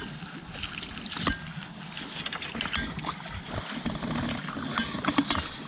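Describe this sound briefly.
Several sharp clicks and knocks from a baitcasting rod and reel being handled in a small outrigger boat, over a low rumble of wind and water.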